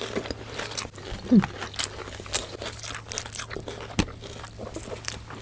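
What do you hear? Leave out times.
Crunchy bites and chewing of crispy fried lumpia (Filipino spring rolls), the wrapper crackling.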